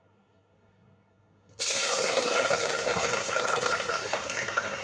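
After a near-quiet start, a loud, steady hiss with crackles starts suddenly about two seconds in: sliced onions and chillies sizzling as they hit hot oil in a pressure cooker.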